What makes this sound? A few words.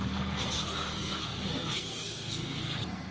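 pressure washer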